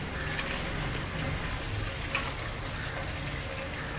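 Large pot of spiced water for biryani rice heating on the fire, a steady bubbling hiss with a low hum under it, and a brief click about two seconds in.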